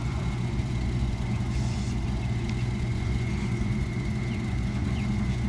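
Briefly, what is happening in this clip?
Steady low mechanical hum like an idling engine, with a faint steady high whine over it.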